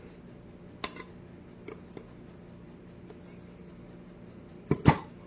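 Fingernail picking at the paper seal strip on a round metal snack tin: a few faint clicks and ticks, then two sharp clicks close together near the end as the tin's lid is worked loose.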